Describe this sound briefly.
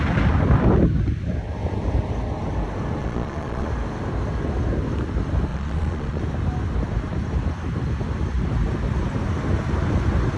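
Road and traffic noise with wind buffeting the microphone, heard from a moving vehicle.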